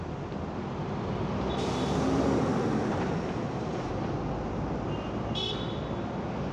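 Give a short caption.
Street traffic at a busy intersection: cars and motorcycles pass steadily.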